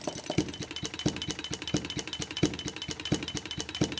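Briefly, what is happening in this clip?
Maier single-cylinder butane model gas engine running, a rapid, even clatter of strokes and mechanism clicks that goes on without a break.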